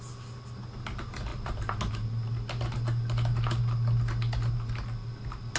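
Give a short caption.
Typing on a computer keyboard.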